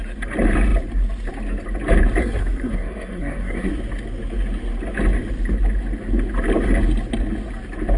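Choppy river water slapping and splashing against a boat's hull, the splashes coming in surges about every second and a half, over a steady low rumble of wind buffeting the microphone.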